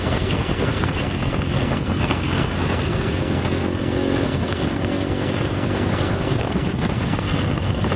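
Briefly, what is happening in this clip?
Motorcycle engine running steadily at road speed.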